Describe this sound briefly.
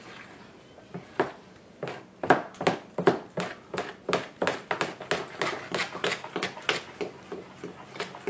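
A spoon beating thick, softened cream cheese in a plastic mixing bowl to break up the lumps.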